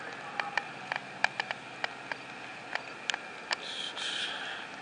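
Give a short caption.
Handling noise from a handheld camera: irregular sharp clicks and taps.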